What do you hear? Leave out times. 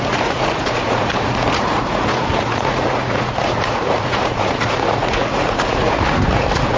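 A quarter horse's hooves clip-clopping at a walk on hard dirt and gravel, as irregular sharp hoof strikes.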